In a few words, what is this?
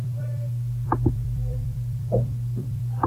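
computer mouse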